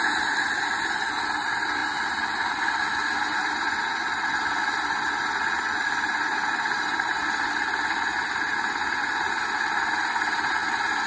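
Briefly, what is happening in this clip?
STARS air ambulance helicopter running on the ground before takeoff: a steady turbine whine over a rushing noise that stays even throughout.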